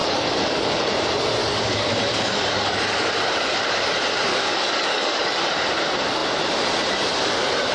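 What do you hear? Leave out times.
Freight train of double-deck car-transporter wagons passing close by at speed: a loud, steady rumble and rattle of wheels on rail.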